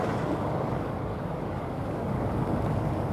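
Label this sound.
ship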